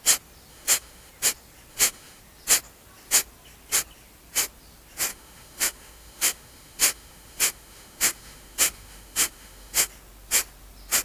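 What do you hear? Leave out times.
Kapalabhati (breath of fire) breathing.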